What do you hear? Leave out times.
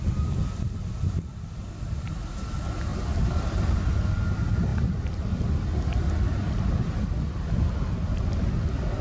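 Boeing 757-200 jet engines at takeoff thrust: a loud, deep, steady rumble.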